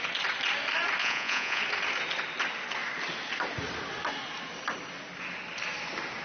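A short patter of clapping fading out, then a table tennis ball bouncing three times, sharp clicks a little over half a second apart.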